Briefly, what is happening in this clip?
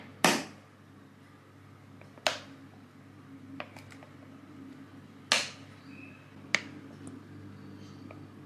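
Thin plastic water bottle crackling and popping as a hand squeezes and releases it to use it as an egg-yolk separator.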